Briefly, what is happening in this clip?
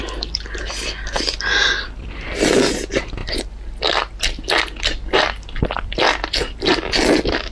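Close-miked chewing of enoki mushrooms in chili oil.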